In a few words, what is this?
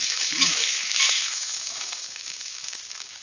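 frying food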